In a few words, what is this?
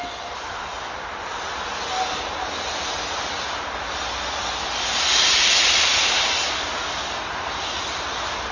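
steam whistle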